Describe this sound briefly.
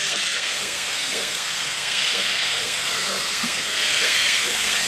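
Narrow-gauge steam tank locomotive No. 190 Lyd pulling away past with its train: steam hiss.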